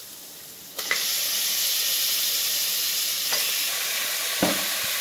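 Raw mutton pieces dropped into hot oil and ginger-garlic paste in a pressure cooker, starting to sizzle loudly about a second in, with a couple of knocks of the steel ladle against the pot as it is stirred.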